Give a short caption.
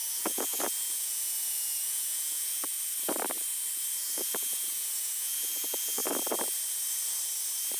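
Angle grinder with an abrasive disc grinding rust off the steel arms of an old scissor car jack: a steady high motor whine under a harsh hiss, broken by short scrapes as the disc bites the metal.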